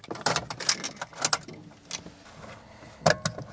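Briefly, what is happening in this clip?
Scattered light clicks and taps in a Honda S2000's cabin.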